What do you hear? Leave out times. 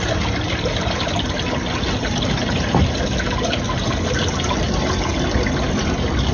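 Water trickling steadily.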